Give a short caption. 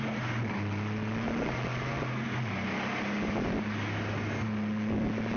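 Racing engine sound played loudly over speakers with onboard lap footage, the revs rising and dropping in steps with each gear change.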